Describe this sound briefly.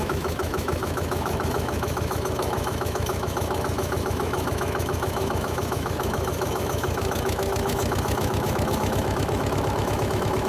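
Zetor 25 K tractor's two-cylinder diesel engine running with a steady, rapid chugging.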